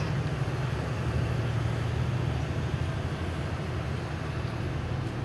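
Steady low rumble of outdoor background noise, with an even hiss above it and no distinct events.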